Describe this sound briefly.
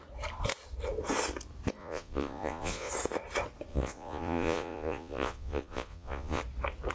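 Close-miked biting and chewing of a frozen ice cream bar, with dense, rapid crunching and crackling of the icy bar between the teeth.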